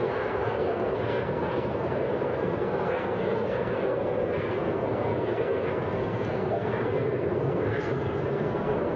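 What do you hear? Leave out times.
Jet noise from the Frecce Tricolori formation of Aermacchi MB-339 single-engine jet trainers flying over, a loud steady rushing sound whose pitch slowly sweeps as the aircraft pass.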